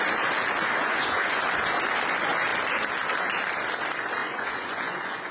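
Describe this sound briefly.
Audience applauding.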